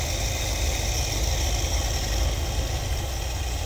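Ford 302 small-block V8 idling steadily on an Edelbrock 600 cfm four-barrel carburetor while an idle mixture screw is turned in toward its seat, leaning the idle. The engine is running cold-blooded, with a clog suspected on one side of the carb.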